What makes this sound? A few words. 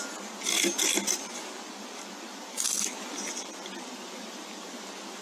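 air rifle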